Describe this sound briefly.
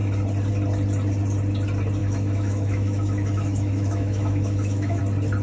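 Steady low hum with a faint watery hiss from a reef aquarium's running pumps and equipment.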